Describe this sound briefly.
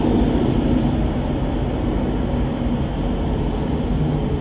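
Subway train heard from inside the car: a steady running rumble, with a motor whine that falls in pitch as the train slows.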